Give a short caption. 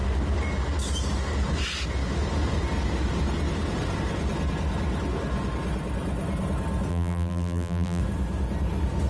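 A lash-up of Norfolk Southern GE diesel locomotives, an AC44C6M leading C44-9W units, running past close by under power, with a steady deep engine drone and wheel noise on the rails.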